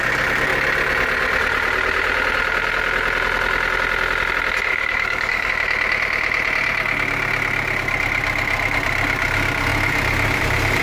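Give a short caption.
Band sawmill running steadily.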